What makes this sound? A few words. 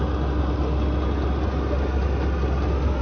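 engine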